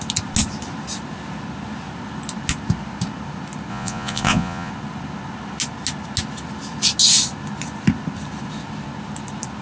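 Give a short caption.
Small plastic LEGO-style minifigure parts being fitted and snapped together by hand.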